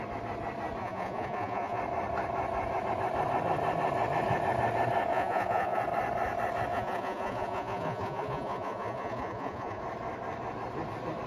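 G-scale model train running past on the track: a steady mechanical hum with a fast rattle of wheels and gears, growing louder to a peak about midway and then fading.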